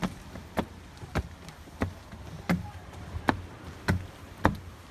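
Footsteps on a wooden boardwalk, a steady knock of each step landing about every two-thirds of a second.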